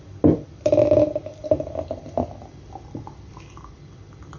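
A straw pushed into a thick smoothie in a glass jar: a single knock against the glass about half a second in, then a short run of soft squelching and faint squeaking as the straw works down through the smoothie, followed by a few faint ticks.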